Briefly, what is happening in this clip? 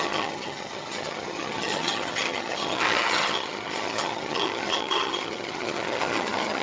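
Donaris Puma hydraulic band sawmill with a 15 kW motor sawing through a squared timber.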